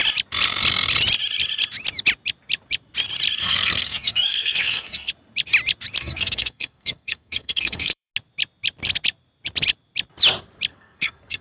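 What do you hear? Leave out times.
Bird-lure recording mixing the calls of small garden songbirds (prenjak and ciblek prinias, sirtu, sogok ontong spiderhunter), used to draw small birds in for trapping.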